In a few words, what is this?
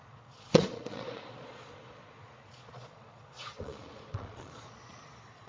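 tennis racket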